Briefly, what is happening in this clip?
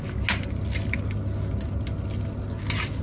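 Close-up handling noise of repair work on a cracked tablet screen.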